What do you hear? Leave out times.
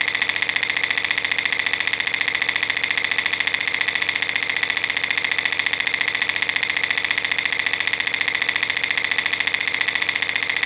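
Movie film projector running: a steady, fast mechanical rattle of film being pulled through the gate.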